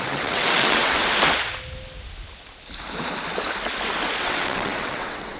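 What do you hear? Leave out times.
Ocean surf washing onto a sandy beach in slow swelling surges.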